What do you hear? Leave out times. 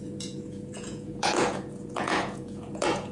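A block of dry, powdery Jasmin edible clay bitten off.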